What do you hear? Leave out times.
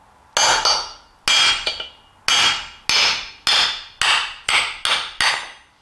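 Hammer blows on a bolt used as a drift, driving a wooden bung out of the pivot-pin bore in a cast tractor front axle beam.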